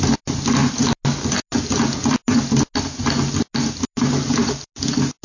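Small electric screwdriver running as it drives a screw back into the plastic base of a mini PC, a low motor hum that stops and starts in short spurts.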